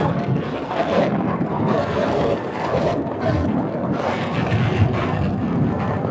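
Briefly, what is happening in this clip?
Steady road noise from riding along a street, with wind rushing and buffeting on the phone's microphone.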